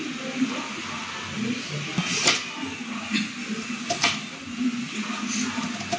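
Kitchen knife cutting on a plastic cutting board: a few sharp taps of the blade on the board, over a low murmur of background voices.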